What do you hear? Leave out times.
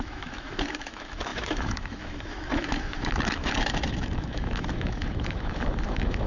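Mountain bike rolling over a rough dirt and stone trail, heard close up from the rider's camera.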